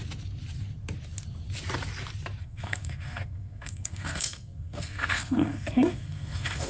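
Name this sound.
sewing machine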